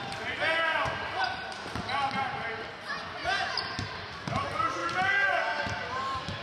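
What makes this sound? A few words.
basketball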